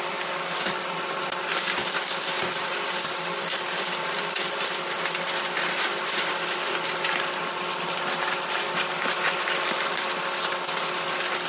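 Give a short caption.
Fabric duffel bag and its plastic wrapping rustling and crinkling as they are handled.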